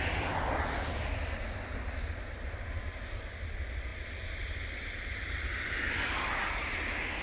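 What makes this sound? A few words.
jet airliner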